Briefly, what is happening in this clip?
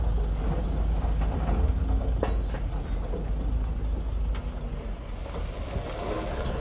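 Heavy diesel earthmoving machinery working: a deep, steady engine rumble, broken by a few sharp knocks.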